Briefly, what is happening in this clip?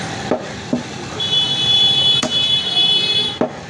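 A meat cleaver chops through a goat's head into a wooden log chopping block, giving about a dozen sharp, irregular chops.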